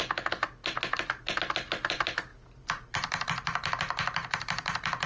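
Stabilized long keys, a spacebar and a Shift key on Cherry stabilizers, pressed rapidly over and over. They make a fast run of clacks, with a short pause about halfway through.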